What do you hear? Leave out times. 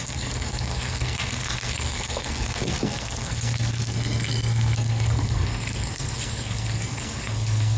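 Meat sizzling steadily on a round Korean barbecue grill pan over a portable gas stove, with a few sharp clicks of metal utensils against the pan. A low hum swells and fades underneath.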